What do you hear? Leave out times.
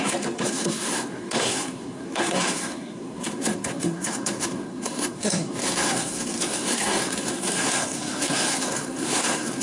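Bare hands scraping and scooping thick frost inside a freezer: a long run of short, irregular scrapes and crunches, with a steady low hum underneath.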